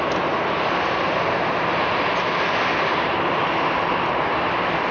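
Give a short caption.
Jet engines of a taxiing Airbus A320-family airliner running at low taxi thrust.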